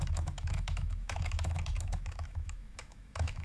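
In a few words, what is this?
computer keyboard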